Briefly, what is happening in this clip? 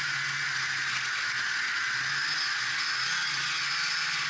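Polaris Indy Sport 340 snowmobile's two-stroke engine running under way at steady throttle, over a constant hiss of track and wind noise. The engine pitch rises briefly a few times.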